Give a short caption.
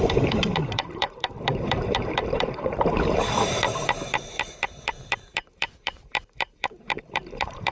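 Underwater scuba diving sounds.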